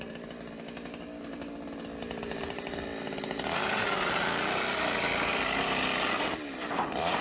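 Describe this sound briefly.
Chainsaw cutting the ends of wooden roof boards.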